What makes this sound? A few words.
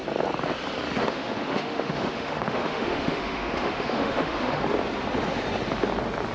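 footsteps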